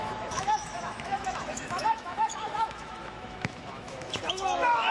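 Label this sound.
ball kick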